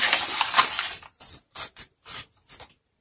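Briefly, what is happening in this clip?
Paper pages of a handmade junk journal rustling as the book is handled and leafed through.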